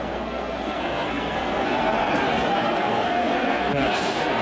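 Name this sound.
crowd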